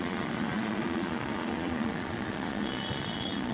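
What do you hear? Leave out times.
Cotton candy machine running with a steady hum as its head spins sugar floss into the bowl, mixed with street traffic noise.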